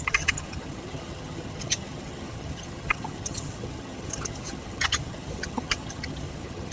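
Computer keyboard keys tapped in short, irregular runs of clicks as numbers are typed in, over a faint low steady hum.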